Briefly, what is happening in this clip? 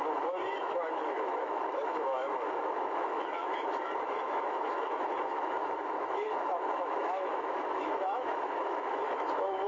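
Indistinct, muffled voices under a steady loud hiss, with a thin, tinny sound and no low end; the words cannot be made out.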